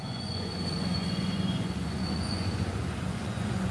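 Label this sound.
machine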